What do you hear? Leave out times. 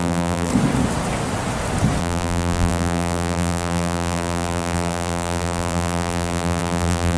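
Steady heavy rain falling, with several low rolls of thunder that swell and fade.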